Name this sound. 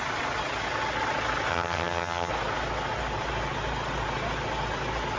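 truck engine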